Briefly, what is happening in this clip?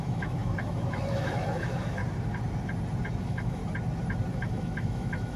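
Semi truck's diesel engine running steadily, heard inside the cab while driving.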